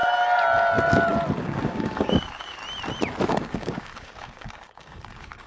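Outdoor rally crowd cheering and clapping, several voices holding long whoops at once, the cheering fading away over about four seconds. A brief warbling high whistle rings out about two seconds in.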